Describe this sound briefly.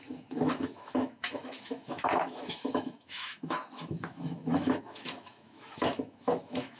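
Long thin wooden rolling pin (oklava) rolling out a sheet of yufka dough on a floured board: repeated irregular knocks and rubs of the pin as it is rolled back and forth under the palms.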